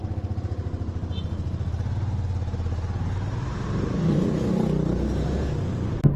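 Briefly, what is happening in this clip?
Motorcycle engine running while riding.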